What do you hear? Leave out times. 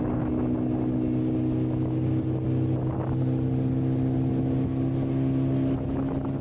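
Motorboat engine running steadily under way.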